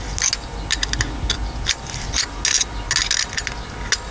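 Open-end spanner turning a nut on a threaded U-bolt of an antenna mounting bracket, making a run of short, irregular metallic clicks and scrapes as it is worked and repositioned.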